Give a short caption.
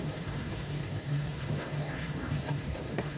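Meat sizzling on an open grill.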